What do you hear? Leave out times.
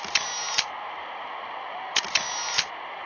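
Steady hiss of an old newsreel soundtrack with no commentary.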